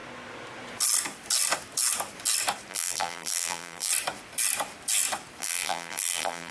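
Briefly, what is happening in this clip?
Hammer tapping the new front axle pivot pin of a 1948 Ford 8N tractor in through its new bushing and spacers, the steel ringing with each blow: a short run of quick taps.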